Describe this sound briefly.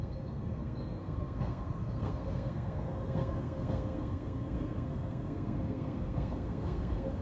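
Train running through a station.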